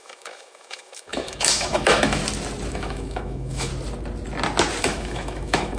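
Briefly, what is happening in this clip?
Soft rustling and crinkling of loose spring-mix salad leaves lifted by hand from a clear plastic container and dropped into a bowl, with a few sharp light clicks and knocks from the container.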